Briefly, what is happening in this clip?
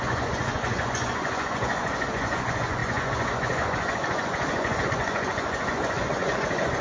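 1-inch-scale ride-on miniature train running steadily along its track: the locomotive's engine drones evenly, mixed with the rumble of the riding cars rolling on the rails.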